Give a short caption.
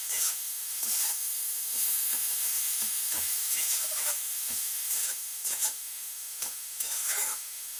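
Metal spatula stirring grated radish, peas and tomato in a kadai, with irregular scrapes and knocks against the pan over a steady frying sizzle.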